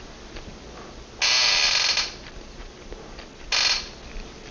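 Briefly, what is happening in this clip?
Office chair creaking as the sitter shifts his weight.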